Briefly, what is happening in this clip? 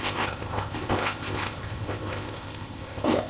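Wooden roof framing cracking and splintering as an excavator's boom pulls a building apart, over the steady running of the machine's engine.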